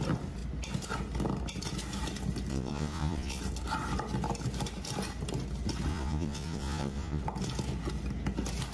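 Wooden spoon stirring meatballs in barbecue sauce in a stainless-steel pot, with repeated scrapes and knocks against the metal. A steady low hum runs underneath.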